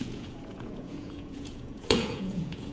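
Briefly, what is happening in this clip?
Wet shredded banana stem being handled by hand in a steel bowl: soft, scattered rustling and clicking of the strips.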